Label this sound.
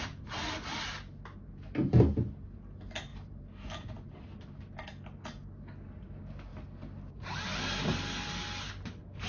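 drill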